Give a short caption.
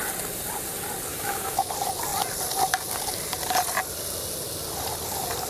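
Hot oil sizzling steadily as boondi batter drips through a perforated ladle and fries in the pan, with a few brief knocks.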